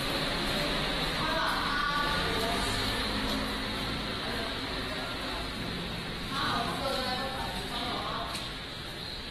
In the bus station hall, Traffic Sound